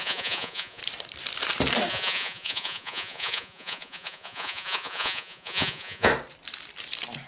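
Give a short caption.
Crinkling of metallic foil drill packets and silver zip-lock bags being handled: a dense run of sharp, high crackles with a few louder ones.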